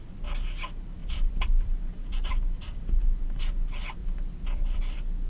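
A marker writing on paper: a series of short scratchy strokes, some in quick pairs, as a word is written out letter by letter.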